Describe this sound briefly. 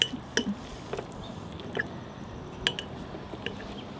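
A metal fork clinking against a white ceramic bowl as salad is scooped up.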